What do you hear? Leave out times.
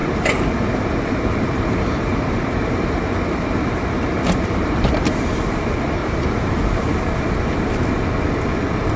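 Steady rumble and hiss inside a car's cabin.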